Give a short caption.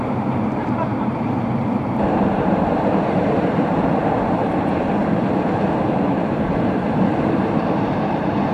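Steady rushing noise of volcanic fumaroles venting steam.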